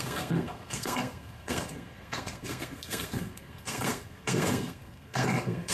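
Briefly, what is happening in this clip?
Metal fireplace tool clinking and scraping against a metal tray and grate while raking embers and knocking firewood about, in irregular clanks and knocks.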